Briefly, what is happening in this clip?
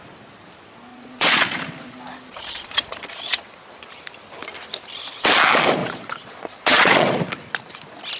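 Shotgun shots at flying doves: about eight sharp reports spread irregularly, none in a fast string.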